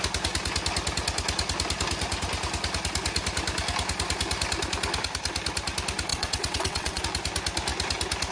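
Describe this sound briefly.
Engine-driven stone-grinding machine running steadily with a fast, even beat.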